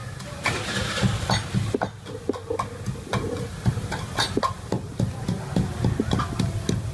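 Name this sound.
mortar and pestle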